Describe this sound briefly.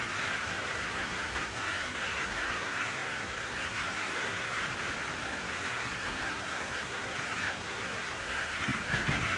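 Steady rushing wind noise of a car driving at road speed, an even hiss with no breaks or changes.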